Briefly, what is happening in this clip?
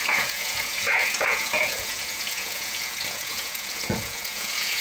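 Grated raw potato rösti frying in plenty of oil in a pan, a steady sizzle, with frequent short knocks and scrapes of handling over it.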